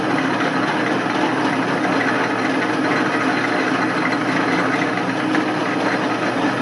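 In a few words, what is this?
lathe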